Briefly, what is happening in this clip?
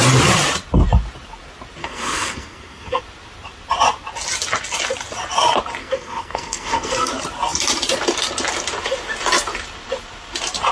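Cardboard laptop box and plastic wrapping being handled: rustling, scraping and small knocks as the laptop in its plastic sleeve is taken out.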